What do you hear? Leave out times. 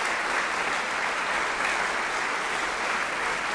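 Audience applauding steadily, a dense even clapping with no breaks.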